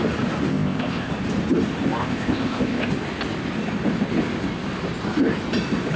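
Freight cars of a passing train rolling by: a steady rumble with irregular wheel clatter over the rail joints.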